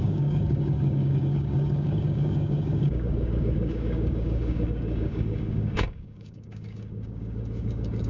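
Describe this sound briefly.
2003 Mustang SVT Cobra's supercharged 4.6-litre V8 idling with the rough note of an exhaust leak: the downpipe, held by only one stud at the stock manifold, has been knocked out of place by bottoming out.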